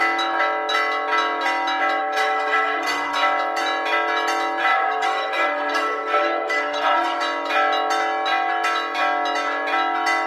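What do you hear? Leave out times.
A solemn peal of four church bells tuned to B, A-flat, E and D, all ringing together in rapid, overlapping strikes that build into a continuous ringing wash.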